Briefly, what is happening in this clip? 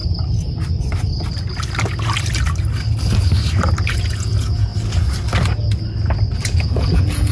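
Crickets trilling steadily in the background while fruit and vegetables are handled in water: light trickling and sloshing, with scattered small clicks and scrapes as a knife peels fruit.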